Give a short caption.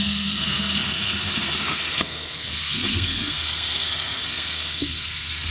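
CNC plasma torch cutting 10-gauge sheet steel on a ShopSabre plasma table: a loud, steady hiss of the plasma arc.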